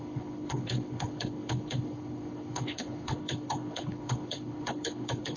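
Computer keyboard keys clicking in quiet, uneven taps while paging down through a document, coming faster toward the end. A faint steady hum runs underneath.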